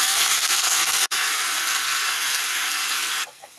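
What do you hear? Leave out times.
Canned sardines in tomato sauce poured into a hot oiled pan with onion and garlic, sizzling loudly.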